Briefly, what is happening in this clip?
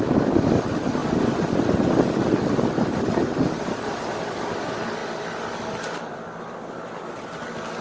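Air conditioner condensing unit running.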